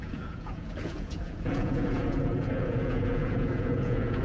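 A boat engine running steadily, setting in about one and a half seconds in and holding a constant low hum.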